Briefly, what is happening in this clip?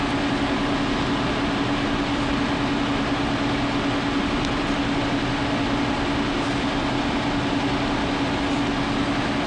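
A steady hum with hiss, unchanging throughout, with one low tone standing out.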